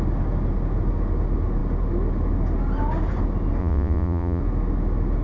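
Cummins ISC inline-six diesel engine of a 2002 Blue Bird CS 40-foot transit bus idling, heard from inside the passenger cabin as a steady, even low drone.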